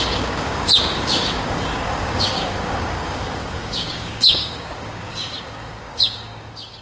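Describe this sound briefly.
Small birds chirping outdoors.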